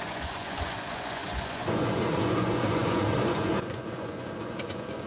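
Soy-simmered beef and ginger sizzling in a stainless saucepan as its liquid cooks off, a steady hiss. The hiss stops a little over halfway through, followed by a few faint clicks of chopsticks against the pan.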